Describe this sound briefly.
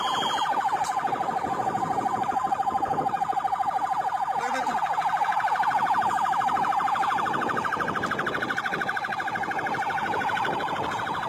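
A loud, continuous siren-like alarm tone that holds a nearly steady pitch with a slight waver and a fast pulse.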